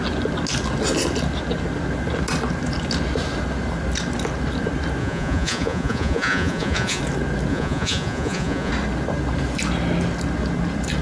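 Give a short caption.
Close-up mouth sounds of a person eating chicken curry and rice by hand.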